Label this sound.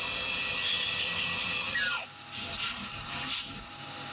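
CNC mill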